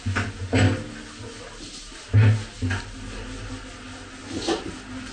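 A few knocks and rustles of handling as salt is poured from a plastic packet into a large plastic basin, the loudest knock about two and a half seconds in.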